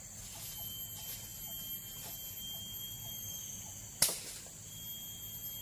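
A single sharp chop of a machete blade into a wooden pole about three and a half seconds in, preceded by a few faint taps, over a steady high-pitched drone of forest insects.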